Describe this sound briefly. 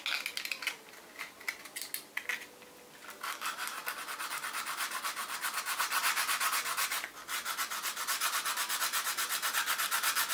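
Small carved wooden piece being sanded by hand, the abrasive rubbed back and forth over the wood in a steady scratchy rubbing. It starts in short strokes, runs on continuously for a long stretch.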